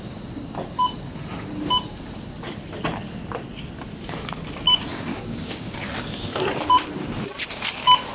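Supermarket checkout barcode scanner beeping as items are scanned: about six short beeps at irregular intervals, over the clatter of a busy checkout.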